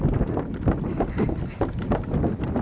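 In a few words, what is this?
footsteps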